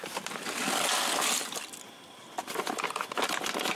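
Freeze-dried potato flakes and chicken chunks poured from a foil-lined pouch into a pot of cold water. A rushing slide of the dry contents swells and fades about a second in, then the pouch crinkles and clicks in a quick string as it is shaken empty.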